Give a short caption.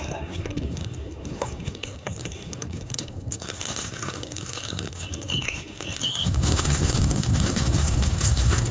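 Wood campfire crackling with scattered small pops, while a bird sings short phrases of stepped notes a few times.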